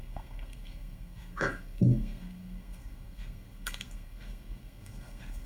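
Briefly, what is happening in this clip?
A short rustle.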